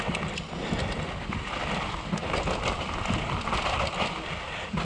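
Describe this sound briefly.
Downhill mountain bike riding fast down a rough dirt forest trail: tyres running over dirt, roots and stones, and the bike rattling and knocking over the bumps.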